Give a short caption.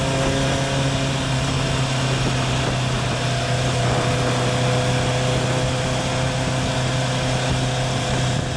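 Honda CBR650R's inline-four engine running steadily at city cruising speed over a steady rushing noise.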